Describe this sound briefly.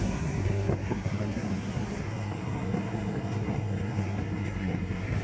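Steady low rumble of a car driving, engine and tyre noise heard from inside the car.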